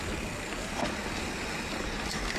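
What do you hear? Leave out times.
Mountain bike being ridden along a forest trail: a steady rumble of tyres on the dirt surface, broken by frequent irregular sharp knocks and clatters from the bike jolting over bumps.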